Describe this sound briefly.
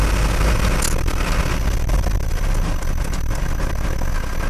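Steady low engine and road rumble inside a moving vehicle's cab at highway speed.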